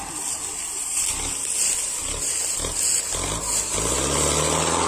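Mahindra Arjun tractor's diesel engine working under load as it hauls a trolley of harvested sugarcane out of the field, rising in pitch as it revs up about halfway through.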